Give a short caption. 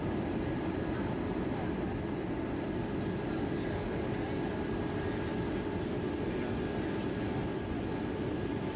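Steady cabin noise inside an Airbus A320-232 in descent: the low rush of airflow over the fuselage and the drone of its IAE V2500 turbofan engines, with a thin steady whine over it.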